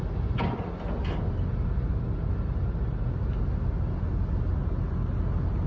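Steady low engine rumble aboard a car ferry barge under way, with two brief knocks about half a second in.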